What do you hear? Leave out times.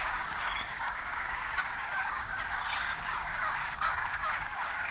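A flock of wild turkey hens calling constantly, a dense chatter of overlapping calls, as the hens sort out their pecking order.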